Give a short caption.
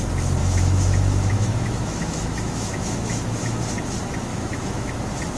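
Car cabin in stopped traffic: the engine idling low.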